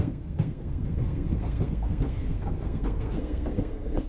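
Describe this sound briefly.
Passenger train coach running along the track: a steady rumble with the wheels clattering over rail joints.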